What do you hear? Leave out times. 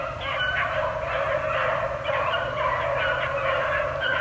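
A pack of beagles baying without a break as they run a rabbit's trail, many short calls overlapping one another.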